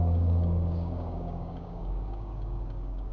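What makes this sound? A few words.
truck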